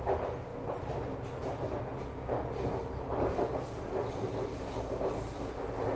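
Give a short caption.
Nagano Electric Railway 2100 series (ex-JR 253 series) electric train running, heard from on board: a steady rumble with clickety-clack from the wheels.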